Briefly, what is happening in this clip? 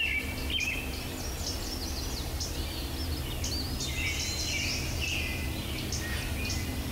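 Several songbirds singing and chirping at once in a steady woodland chorus.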